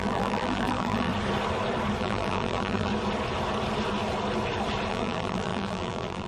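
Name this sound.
roof drain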